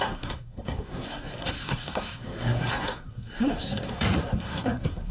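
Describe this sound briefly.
Silicone spatula scraping and tapping against a non-stick air fryer basket and its grate while a baked flatbread is pried loose and lifted. The scrapes and knocks come irregularly.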